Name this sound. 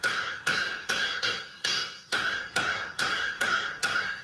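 hammer on anvil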